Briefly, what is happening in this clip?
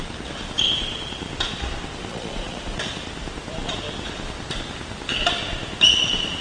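Badminton rally: irregular sharp hits of rackets on shuttlecocks, with short high squeaks of sports shoes on the hall floor.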